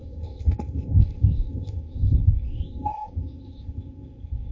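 Birds calling outdoors: a few quick rising chirps and a short, clear falling call heard twice, over a low rumble.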